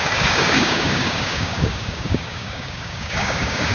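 Sea waves washing onto a beach, with wind buffeting the microphone in short low thumps.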